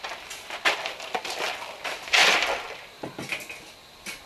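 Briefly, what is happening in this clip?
Wire stucco lath being handled and cut with snips: a run of quick crinkly metal clicks and rattles.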